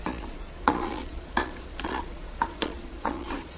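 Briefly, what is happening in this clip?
A spatula stirring cashews and raisins in ghee in a non-stick kadai: irregular knocks and scrapes against the pan.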